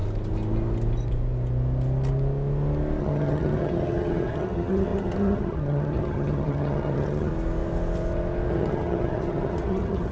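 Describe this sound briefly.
Scion FR-S's 2-litre four-cylinder boxer engine accelerating, heard from inside the cabin.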